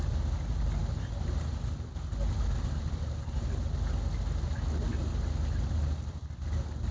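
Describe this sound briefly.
Water spraying from a hose and splashing onto the housings of a wall-mounted FoxESS solar inverter and battery stack and the wall behind them, a steady hiss with a low rumble underneath.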